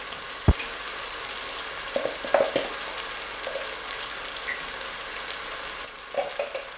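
Onion-tomato masala frying with its spice powders in an aluminium pressure cooker, sizzling steadily. A sharp click comes about a second in, and light clattering twice, near the middle and near the end.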